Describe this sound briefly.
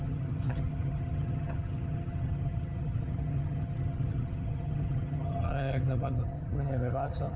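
Tractor engine heard from inside the cab, working hard while pushing a front-mounted spiked roller to compact a silage clamp.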